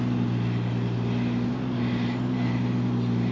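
Diesel engine of a compact earthmoving machine running steadily, with an even low hum, while backfilling a trench. A few light clinks come near the end.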